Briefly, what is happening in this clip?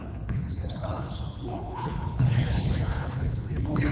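Basketball dribbled on a hardwood gym floor during play, with voices calling out across the large gym.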